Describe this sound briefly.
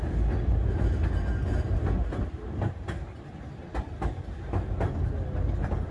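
Steam train carriage running along the track.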